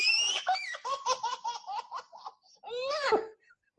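Laughter, starting very high-pitched, then going into a rhythmic run of ha-ha pulses about six a second. A short spoken "no" comes near the end.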